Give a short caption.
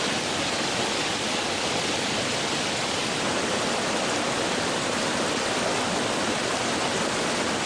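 Small rocky mountain stream rushing steadily over stones.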